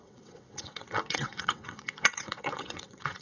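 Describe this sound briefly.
Close-miked chewing of raw croaker sashimi: a dense run of small mouth clicks.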